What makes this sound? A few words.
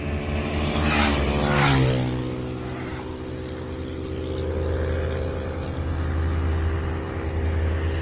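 train horn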